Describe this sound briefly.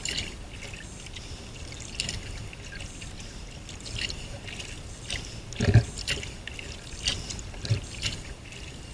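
Sea kayak paddle strokes: the blades dip into calm water over and over.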